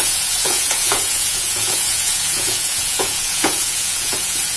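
Chopped broad beans (avarakkai) sizzling in oil in a metal kadai while a metal spatula stirs them, scraping the pan about seven times over a steady frying hiss, mixing in the turmeric powder just added.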